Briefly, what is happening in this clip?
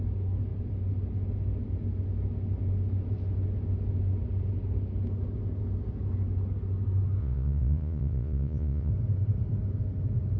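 Steady low drone of a John Deere combine's engine and threshing machinery running under harvesting load, heard from inside the cab.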